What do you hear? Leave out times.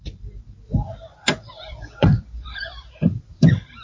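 Honda City clutch pedal assembly, freshly greased and reinstalled, worked by hand: several sharp pops.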